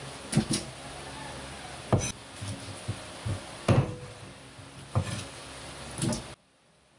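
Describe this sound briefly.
Meat cleaver chopping through a raw whole chicken onto a thick wooden chopping board.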